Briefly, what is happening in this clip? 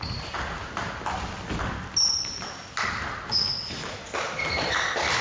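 Table tennis ball hit back and forth, with sharp clicks and a couple of short high pings.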